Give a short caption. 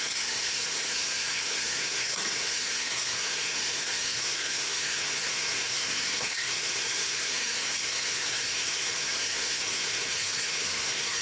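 Spindle sander motor running with a steady whine.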